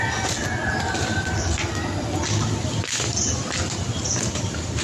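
A rooster crowing faintly in one long, slightly falling call that ends about one and a half seconds in, with scattered sharp clicks and knocks, the loudest about three seconds in.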